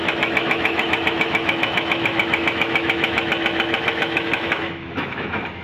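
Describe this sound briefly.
Hydraulic breaker on a Volvo EC330BLC excavator hammering rock in a rapid, even stream of blows.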